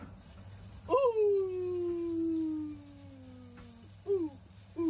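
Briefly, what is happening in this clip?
A man's voice singing one long note that slides slowly downward.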